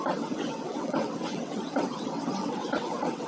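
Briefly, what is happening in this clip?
Paintbrush working wood finish onto a wooden knife handle: light taps and clicks of brush and handle against the can.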